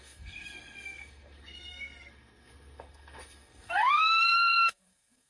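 A cat meows twice in short calls, then lets out one much louder, drawn-out yowl that rises in pitch and holds, cut off abruptly.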